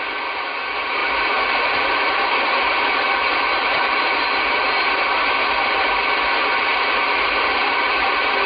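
Steady static hiss from a Midland Alan 9001 CB radio's speaker on an empty 11-metre channel between skip transmissions. The hiss rises a little about a second in, then holds steady.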